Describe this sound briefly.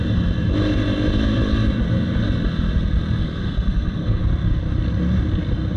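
Motocross bike engine running under the rider, revving up and easing off again and again as it is ridden along a dirt track, with several strong surges of throttle.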